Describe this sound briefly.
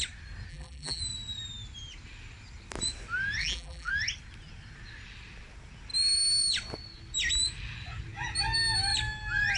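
A handler's whistle commands to a working sheepdog. There is a long string of short, sharp, high whistles with pauses between them.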